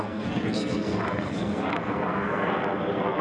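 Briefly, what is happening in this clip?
A Dassault Rafale fighter's twin Snecma M88 turbofan jet engines running in flight overhead. The jet noise is loud and steady, with slowly sweeping bands in the tone as the aircraft moves.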